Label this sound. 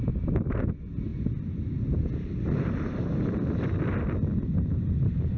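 jet engine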